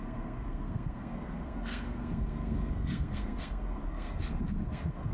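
A woman sniffing in short, breathy sniffs through her nose as she tickles it to bring on a sneeze: once about one and a half seconds in, then a quick run of about seven sniffs. Under them runs a steady low rumble, the loudest sound throughout.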